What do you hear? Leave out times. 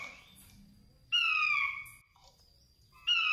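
King quail (blue-breasted quail) lure call.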